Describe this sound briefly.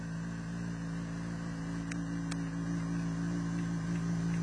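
2014 Honda CBR600RR's 599 cc liquid-cooled inline-four engine idling steadily.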